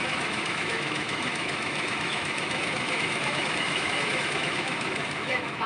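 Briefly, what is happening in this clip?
Sewing machine running steadily and stitching through layered fabric.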